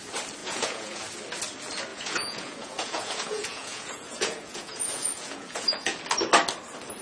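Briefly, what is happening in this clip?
Room noise of a class breaking up: scattered knocks, clicks and rustling as people pack up and move about, with faint voices in the background.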